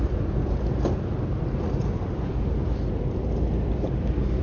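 Steel tire-chain links clinking now and then as the chain is handled and hooked, over a steady low rumble.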